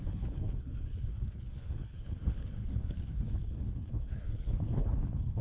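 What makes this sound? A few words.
wind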